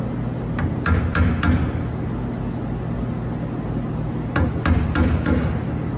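Hammer tapping a flat screwdriver to drive down the locking tab on a nut of a tractor distributor's advance-weight plate. Sharp metal taps come in quick runs about a third of a second apart: three about half a second in, four around four and a half seconds in, and one more near the end.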